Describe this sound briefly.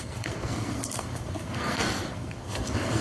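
Panini Prizm basketball trading cards handled and gathered into a stack: soft sliding, brushing and light tapping of cards.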